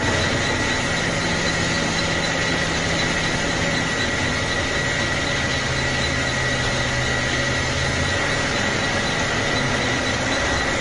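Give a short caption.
Tata Hitachi hydraulic excavator's diesel engine working under load, its low pitch stepping up and down as the machine swings and digs. A steady high whine runs underneath.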